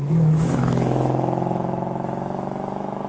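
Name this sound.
car engine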